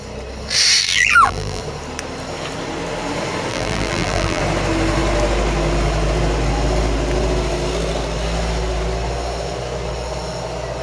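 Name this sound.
oriole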